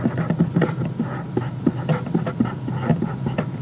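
Felt-tip wet-erase marker writing on a white surface: an irregular run of short, scratchy pen strokes, several a second, over a low steady hum.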